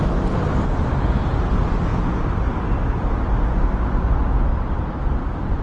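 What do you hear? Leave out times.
Street traffic: a steady rumble of passing cars.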